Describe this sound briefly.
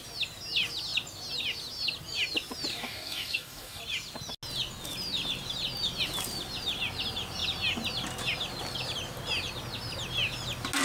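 Chickens cheeping: a rapid run of high, short chirps that each fall in pitch, going on almost without pause.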